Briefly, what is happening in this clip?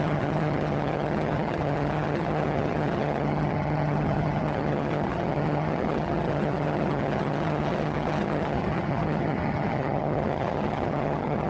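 Suzuki Raider 150's single-cylinder four-stroke engine held near 10,000 rpm at speed, under heavy wind rush over the microphone.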